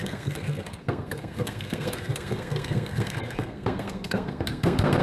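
Wire whisk beating a wet salsa and soy sauce mixture in a small stainless steel bowl: quick, even clinking and scraping of the wires against the metal, louder for a moment near the end.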